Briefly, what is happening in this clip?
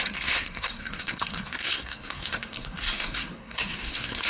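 Small plastic seasoning sachets being handled.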